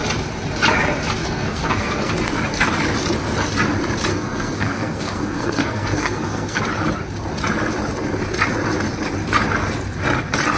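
Cow being milked by hand: repeated squirts of milk hitting a plastic bucket, roughly once a second, over a steady low background hum.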